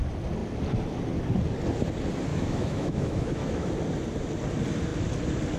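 Surf washing against the rocks of a jetty, with wind buffeting the microphone in a steady rush.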